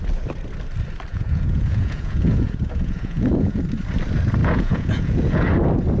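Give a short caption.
Mountain bike descending a dry, rocky dirt trail: knobby tyres rumbling over loose dirt and stones and the bike rattling over bumps, under heavy wind buffeting on the microphone.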